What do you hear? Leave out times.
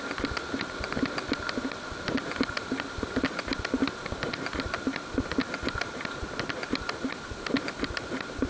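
Footsteps walking at a steady pace on a paved path, heard through a body-worn camera as an even rhythm of soft thuds and scuffs.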